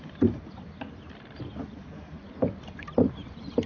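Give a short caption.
Water lapping against a kayak hull.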